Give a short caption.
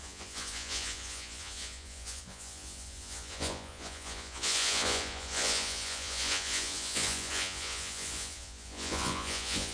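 Plastic packaging crinkling and rustling as a boxed set is unwrapped by hand: clear shrink-wrap film peeled off the box and air-cushion packing bags shifted, with a few sharp crackles. A low steady hum runs underneath.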